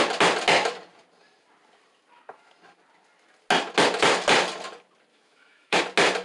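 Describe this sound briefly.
Hammer driving cable staples into a wooden backboard to fasten Romex cable.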